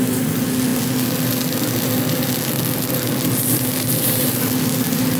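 Steady low machine hum of a restaurant kitchen cooking line, over polenta strips sizzling on a hot flat-top griddle as a metal spatula turns them.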